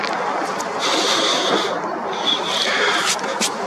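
Two slow, hissy breaths close to the microphone, the first lasting nearly a second, over a steady low background hiss, with a few small sharp clicks.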